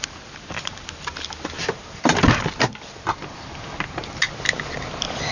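Car door being unlatched and opened: a quick series of sharp latch clicks with a heavy clunk about two seconds in, then lighter clicks and handling noise.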